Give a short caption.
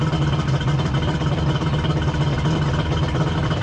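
Kawasaki 1100 three-cylinder two-stroke jet ski engine idling steadily while its carburettor low-speed mixture screws are being adjusted. The owner takes its low-speed behaviour as running way too rich.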